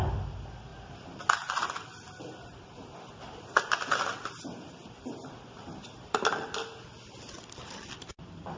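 Kitchen handling noise from plastic ingredient cups and packaging: a dull knock right at the start, then three short crinkling, crunching bursts about two and a half seconds apart.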